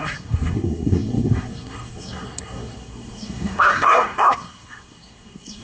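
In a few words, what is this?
dog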